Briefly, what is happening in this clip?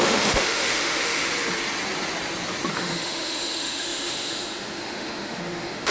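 Steady blowing hiss of a running machine.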